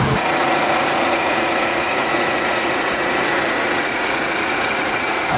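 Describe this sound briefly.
Steady engine noise on an aircraft flight line, from running jet engines or ground-support equipment, with a few steady high tones over a rushing bed.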